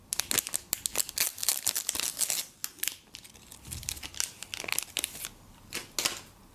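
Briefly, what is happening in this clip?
Crinkling plastic wrapper being torn open and peeled off a marshmallow treat shaped like an ice-cream bar. The crackling comes in spells.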